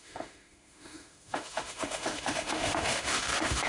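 Filleting knife scraping along the skin of a small flatfish fillet on a plastic cutting board as the skin is cut away, a faint run of short, irregular scrapes and clicks starting about a third of the way in.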